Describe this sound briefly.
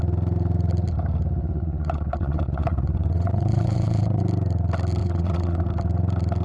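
Small motorcycle engine running as the bike rides over a rough gravel road, with the rattle of the bike jolting over stones.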